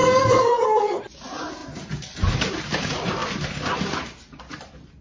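A dog's long, steady, high whining howl that cuts off suddenly about a second in, followed by a few seconds of scuffling noise.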